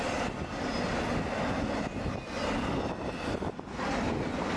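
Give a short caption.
Long freight train passing close at speed: a steady rumble of steel wheels on the rails with a dense, continuous clatter of clicks.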